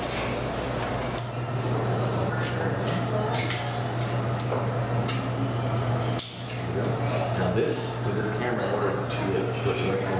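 Small metal clicks and clinks of a twin-lens reflex camera being handled while roll film is threaded onto its take-up spool, over low talk and a steady hum.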